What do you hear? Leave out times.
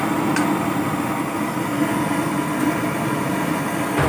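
Metal spatula clicking and scraping against an aluminium wok as chicken pieces are stirred, over a steady mechanical hum.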